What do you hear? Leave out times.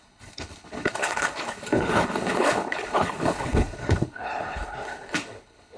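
Unpacking noise from a cardboard shipping box and its foam packing: rustling and scraping with scattered knocks and thunks as the packing is pulled out and a boxed model is set down.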